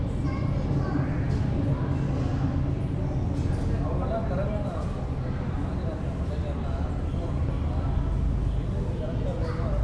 Kallang, Singapur - drone log 17/02/2013 b
Sri Srinivasa Perumal-Temple
(zoom h2, build in mic)
Singapore, 17 February 2013